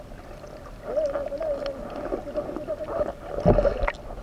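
Muffled sound picked up underwater by an action camera: a wavering hum that comes and goes, scattered small clicks, and a heavy knock about three and a half seconds in.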